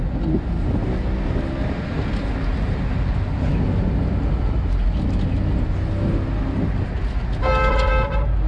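Porsche Boxster's flat-six engine running hard through an autocross course, heard from inside the cabin as a loud low rumble that swells and eases with the throttle. About seven and a half seconds in, a brief high, steady tone sounds for just under a second.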